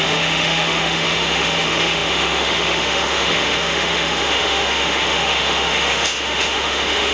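Mahindra eMax 20S compact tractor's three-cylinder diesel engine, just started after a ten-second glow-plug preheat, catching and settling into a steady idle.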